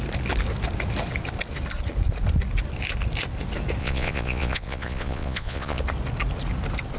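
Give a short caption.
Close-miked eating sounds of a person chewing soft stewed pork: wet smacking and many short clicks, over a steady low rumble.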